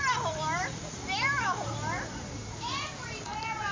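A high-pitched voice yelling in three long calls that swoop up and down in pitch.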